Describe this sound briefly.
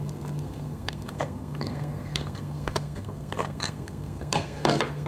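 Close-miked chewing and crunching of seafood dressed in fish sauce.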